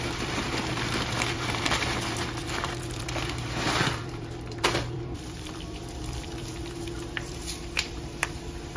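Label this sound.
frying pan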